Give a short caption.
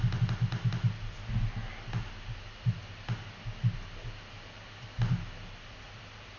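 Computer mouse and keyboard clicks with light knocks on a desk.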